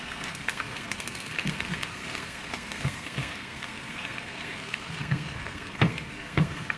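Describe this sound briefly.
Corn, diced bell peppers and onions sizzling steadily in butter and bacon fat in an enamelled cast-iron skillet. A silicone spatula scrapes and taps against the pan now and then as the vegetables are stirred.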